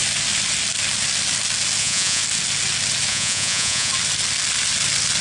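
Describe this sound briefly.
Brush fire truck's engine running at a steady pitch, with an even hiss over it.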